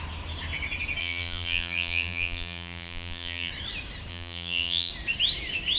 Gmina Wąwolnica, Polen - excerpt of bird concert
a very multifacetted concert by birds in the early morning
Łąki, Poland, 5 September 2014